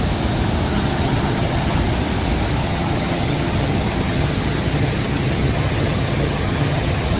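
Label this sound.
wind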